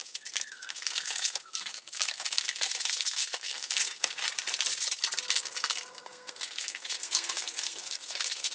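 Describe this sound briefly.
Cardboard flat-pack carton being cut open with a blade, torn and folded back, with many irregular crackles, rips and crinkles.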